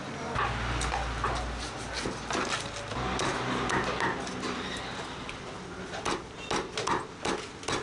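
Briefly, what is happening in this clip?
Meat cleaver chopping crispy fried pork belly and fried tofu on a wooden chopping board.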